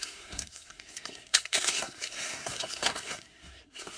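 Clear plastic zip-top bag crinkling and crackling irregularly as a hand pulls its seal open and reaches inside.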